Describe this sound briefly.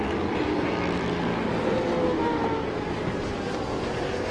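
A field of racing motorcycles running at speed, their many engines blending into a steady drone with pitches rising and falling as the riders accelerate and shift.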